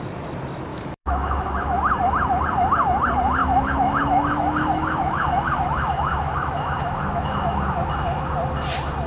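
Emergency vehicle siren on a fast yelp, rising and falling about four times a second and easing slightly toward the end, over the steady low rumble of a diesel locomotive.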